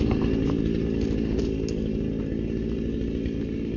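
Husqvarna 455 Rancher two-stroke chainsaw idling steadily with no revving, growing slightly fainter as it is left behind.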